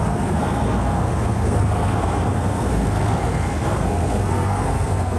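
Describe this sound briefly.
A Saen Saep canal passenger boat's engine running steadily with a low hum while the boat is under way, over a constant wash of noise.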